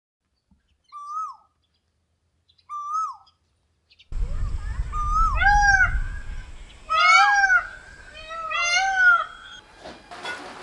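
A bird calling repeatedly in arching, hoot-like notes: two faint calls, then louder ones with a low rumble underneath from about four seconds in. A steady rain-like hiss begins near the end.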